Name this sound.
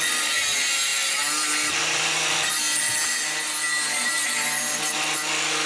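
angle grinder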